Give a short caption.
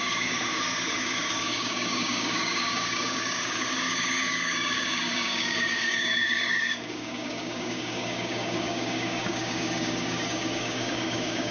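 Band saw running, its blade cutting a cedar board along a curved line, with a steady motor hum under the rasp of the cut.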